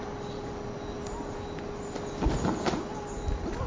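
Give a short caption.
Tropical forest background.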